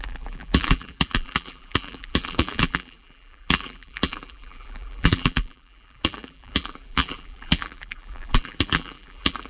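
Revolver shots from a line of shooters firing at once: many sharp cracks at uneven intervals, some loud and close, others fainter, often two or three in quick succession, with brief lulls about a third and two-thirds of the way through.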